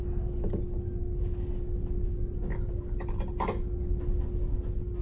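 Chopsticks and tableware clinking against plates and dishes a few times, the loudest about three seconds in, over a steady low hum; the hum drops in level near the end.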